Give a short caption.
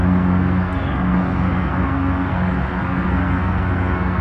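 Steady outdoor rushing noise of distant traffic.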